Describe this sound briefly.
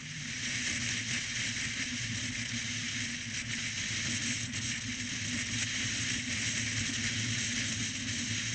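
Car driving along a lane, heard from a bonnet-mounted camera: a steady low engine and road hum under a loud rushing noise of wind and tyres.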